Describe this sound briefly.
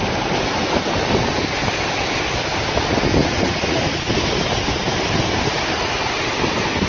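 Paddlewheel aerators churning the water of a shrimp pond, a steady rushing splash that keeps the pond aerated.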